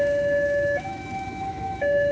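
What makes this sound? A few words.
crossing siren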